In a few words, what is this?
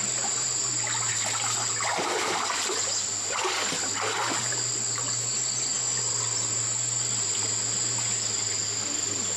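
wading splashes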